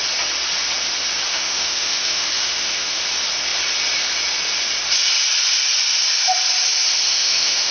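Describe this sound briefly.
Steam locomotive No 40 hissing steam, with the hiss swelling louder a few times.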